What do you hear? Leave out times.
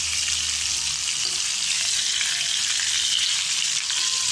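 Pieces of hilsa fish sizzling steadily in hot oil in a flat pan (tawa), with a metal spatula clicking against the pan now and then as the pieces are turned over after their first light frying.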